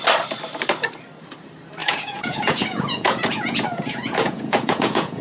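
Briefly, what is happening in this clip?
Workshop sounds.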